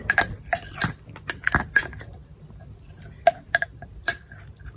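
A spoon clinking and scraping against a glass jar while scooping oats: a quick run of sharp, ringing clinks in the first two seconds, then three more a little later.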